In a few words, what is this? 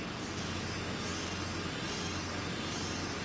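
chirping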